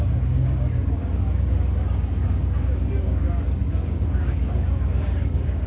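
Drag race cars idling at the starting line: a steady, loud, low engine rumble, with crowd chatter over it.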